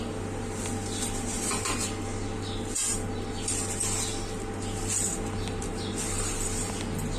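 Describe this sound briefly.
Dry thin poha (flattened rice flakes) being shaken in a perforated steel sieve over a steel plate.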